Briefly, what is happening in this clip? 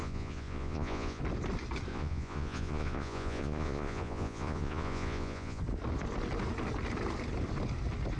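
Mountain bike running fast down a rough dirt trail: wind buffeting the microphone over the rolling tyre noise, with frequent sharp knocks and rattles from the bike over roots and rocks.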